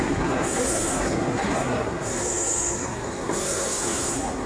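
Vintage New York City subway train running past along an underground station platform: loud, steady rumble of wheels on rail, with a high wheel squeal about two seconds in.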